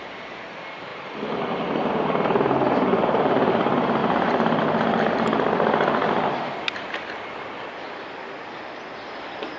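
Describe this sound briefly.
Street traffic.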